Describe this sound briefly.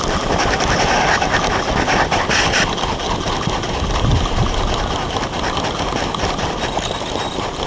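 Steady wind noise on the microphone over open water.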